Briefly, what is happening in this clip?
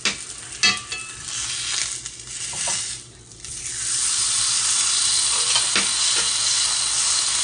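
Dry-aged ribeye steak sizzling as it sears in a hot cast iron skillet, a steady high frying hiss. A few sharp clicks come from wooden chopsticks knocking the pan as the steak is turned.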